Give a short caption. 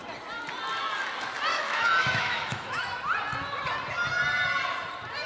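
Live court sound of an indoor netball game: shoes squeaking on the court floor and players calling to each other over a murmuring crowd.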